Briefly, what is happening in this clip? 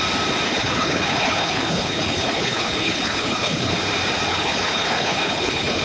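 F-35B Lightning II's F135 turbofan jet engine running: a steady jet roar with a high whine of several steady tones.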